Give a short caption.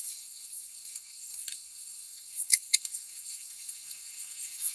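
Wet mouth clicks, smacks and sucking sounds of someone eating spicy chicken feet with their fingers, chewing and sucking the skin off the bones, close to the microphone.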